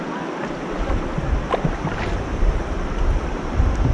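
Swift river water rushing over rocks around a kayak, with splashes from the paddle strokes; wind starts to rumble on the microphone about a second in.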